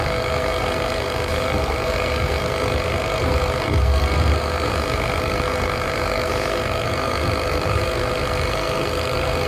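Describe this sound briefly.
Aquarium air pump humming steadily, a few fixed tones over a low drone.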